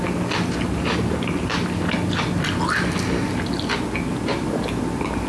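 Close-miked chewing of a mouthful of vegan sushi bake: soft, wet mouth clicks at an uneven pace.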